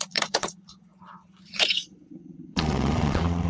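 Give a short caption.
A car tyre crushing small plastic objects.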